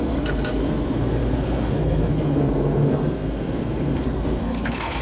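Fishing boat's engine running steadily with a low hum, slightly stronger for a moment past the middle. A few short clicks or light splashes come near the end.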